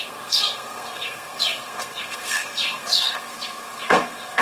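Birds chirping in short, high notes, then about four seconds in two sharp taps of a small hammer driving a glued walnut plug into a screw hole in a wooden dresser top.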